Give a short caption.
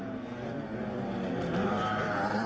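Motocross bike engines racing through a dirt corner, several bikes revving up and down one after another as they pass.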